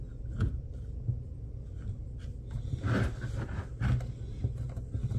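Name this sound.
screwdriver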